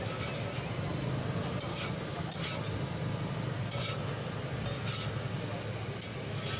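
Metal spatula scraping over a hot crepe griddle in several short, irregularly spaced strokes, over a steady low hum.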